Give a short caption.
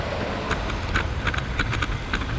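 Street traffic: passing cars over a steady low rumble, with a few short clicks.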